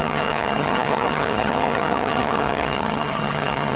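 A vehicle engine running steadily, a low hum under general street noise.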